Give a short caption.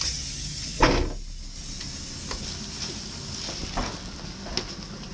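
Clicks as the door button of an NS ICMm (Koploper) train is pressed.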